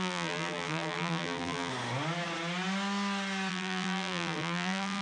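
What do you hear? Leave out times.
Stihl two-stroke chainsaw with a carving bar running at high revs while cutting shallow angled grooves into a wooden tiki. Its engine note dips and climbs back several times as it cuts.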